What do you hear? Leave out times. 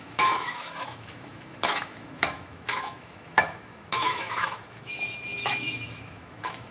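A slotted metal spoon scraping and knocking against a metal cooking pot as sevaiyan (vermicelli) in water is stirred to mix in freshly added sugar.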